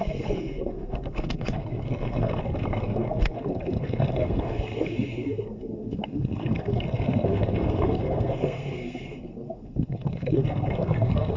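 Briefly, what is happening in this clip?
Scuba diver breathing underwater through a regulator.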